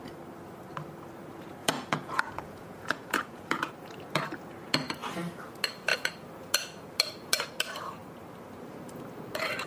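Metal spoon stirring chopped strawberries into a thick Greek yogurt mixture in a bowl. From about one and a half seconds in it clinks and scrapes against the bowl in a quick, irregular series of sharp taps.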